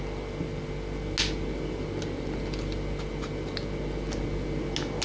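Small scissors snipping and prying at the clear plastic blister pack of a microSD card: a few sparse, sharp clicks. The loudest comes about one and a half seconds in, and a small cluster follows near the end.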